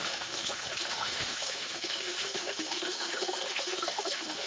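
Steady rushing noise like running water, with a few faint rustles and knocks as woven plastic feed sacks are handled and set down.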